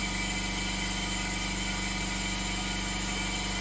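Steady mechanical hum of a machine running in the background, an even drone with no change in pitch or level.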